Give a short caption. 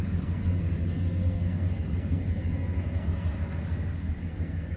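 Steady low diesel engine rumble of a Kubota DC105X combine harvester running while it cuts rice.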